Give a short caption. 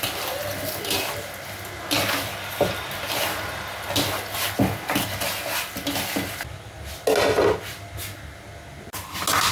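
Kitchen utensils and a bowl clinking and knocking in irregular taps.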